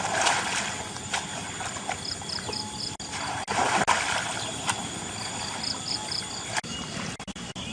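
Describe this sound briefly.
River water trickling and splashing around a cow being bathed, with a bird giving two short runs of quick high chirps.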